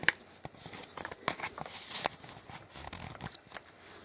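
Handling noise close to the microphone: scattered small clicks and crackly rustles as the phone and camera are held and moved, with a brief hiss about halfway through.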